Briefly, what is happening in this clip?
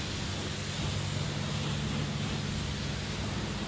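Jet wash lance spraying high-pressure water onto a motorcycle: a steady, loud hiss with a low hum underneath.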